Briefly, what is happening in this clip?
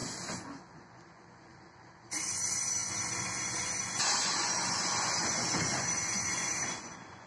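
Compressed air hissing from an Ikarus 280 bus's air system, in two loud bursts.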